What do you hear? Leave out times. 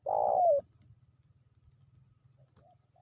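Spotted dove (tekukur) cooing.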